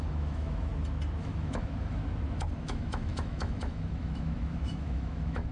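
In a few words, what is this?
cleaver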